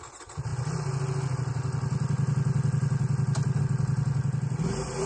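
A heavy motorcycle's engine catches about half a second in and then runs at a steady, even idle.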